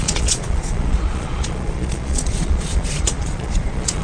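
Clear plastic trading-card holder being handled as a card is fitted into a 130-point holder: scattered faint clicks and light rubbing of hard plastic.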